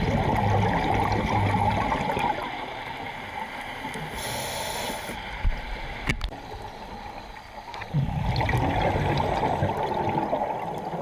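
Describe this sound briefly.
Scuba diver's regulator breathing heard underwater.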